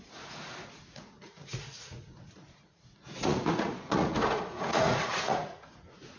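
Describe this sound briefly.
Cardboard packaging being handled.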